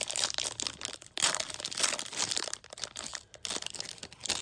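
Foil trading-card pack wrapper crinkling and tearing as it is pulled open by hand: a run of irregular crackles, loudest about one and a half to two seconds in.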